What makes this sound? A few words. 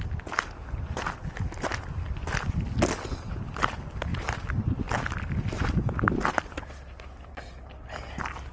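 footsteps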